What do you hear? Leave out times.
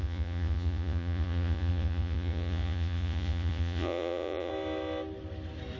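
Amtrak diesel passenger locomotive running with a steady low rumble at the platform.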